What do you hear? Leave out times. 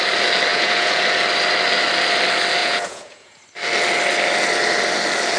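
Shakti S3 electric pressure washer running while spraying pink car shampoo through a foam cannon: a steady motor whine over the hiss of the spray.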